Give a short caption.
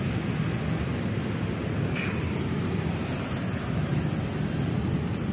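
Steady low rumbling noise.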